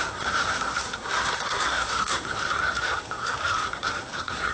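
McDonald's French fries sliding and scraping in a cardboard fry carton as it is tipped up and shaken into the mouth: many small irregular clicks, scratches and rustles of paper and fries.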